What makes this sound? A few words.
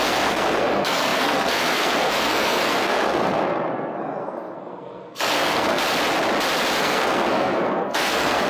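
machine gun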